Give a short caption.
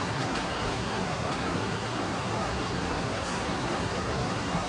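Steady rush of a mountain stream flowing over rocks, its tone shifting slightly a few times.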